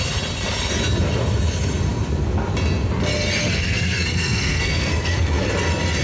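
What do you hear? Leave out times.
Freight train of loaded covered hopper cars rolling past on a curve, steel wheels squealing in high swells over a steady low rumble of wheels on rail.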